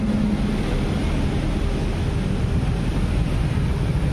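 Street traffic noise: a steady low rumble of engines, with a bus running close by early on and scooters and cars around it.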